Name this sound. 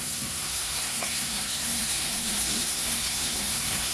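frying meat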